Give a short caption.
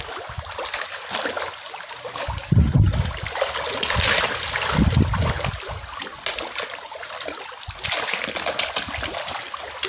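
Pond water splashing and churning as catfish thrash at the surface in a feeding frenzy, with louder bursts now and then.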